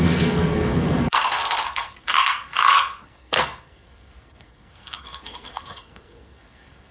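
A steady droning noise that cuts off abruptly about a second in. Then comes a few sharp rattling clatters of small hard objects shaken in cupped hands, three loud ones close together, followed by a fainter, shorter rattle.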